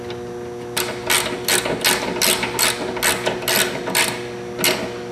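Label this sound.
ratchet wrench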